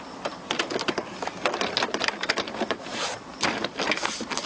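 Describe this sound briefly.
A pickup's plastic door trim panel being pressed onto the door, its retaining clips clicking and snapping into place: a run of irregular sharp clicks and taps.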